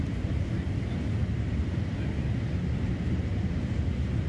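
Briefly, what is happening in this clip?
Steady low rumble of a Boeing 787-8 on its approach, its Rolls-Royce Trent 1000 engines and the airflow heard from inside the cabin.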